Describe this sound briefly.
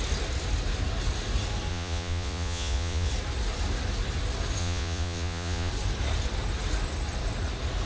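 Empty flat container wagons of a freight train rolling past: a steady, loud rumble of wheels on the rails.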